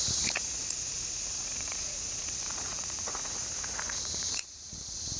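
Steady, high-pitched rainforest insect chorus, with a few sharp clicks. One loud click comes about three-quarters of the way through, after which the sound drops out briefly and comes back.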